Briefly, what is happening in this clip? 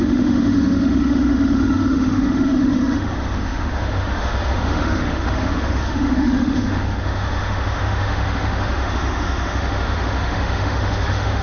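Nissan Diesel KG48U truck crane's 12.5-litre turbocharged intercooled PF6TB diesel engine pulling on the road through its manual gearbox.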